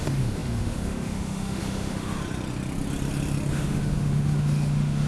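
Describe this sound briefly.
A motor vehicle engine running at a steady low hum.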